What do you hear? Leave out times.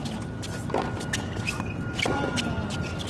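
Tennis rallies on a hard court: the ball struck by racquets and bouncing, in an irregular run of sharp hits.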